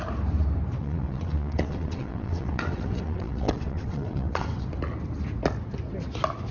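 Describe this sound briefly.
Pickleball rally.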